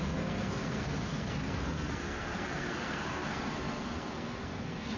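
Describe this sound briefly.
Street traffic.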